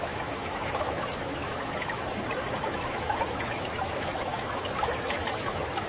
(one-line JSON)
{"title": "成功里, Puli Township, Nantou County - the river", "date": "2016-04-20 14:21:00", "description": "Brook, In the river, stream, traffic sound, birds\nZoom H2n MS+XY", "latitude": "23.96", "longitude": "120.89", "altitude": "454", "timezone": "Asia/Taipei"}